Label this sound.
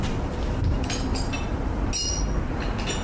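metal tools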